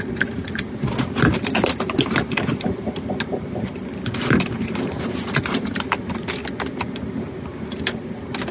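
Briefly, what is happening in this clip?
Scattered sharp clicks and light rattles of Lego Technic plastic parts being handled and pressed together, with a few louder snaps among them, over a faint steady hum.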